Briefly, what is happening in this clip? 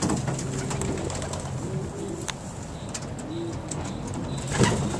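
Young pigeons cooing softly over and over.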